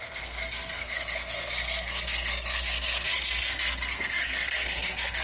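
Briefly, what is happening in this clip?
Manual push reel mower cutting grass: the spinning blades make a whirring rasp that swells and fades as it moves back and forth.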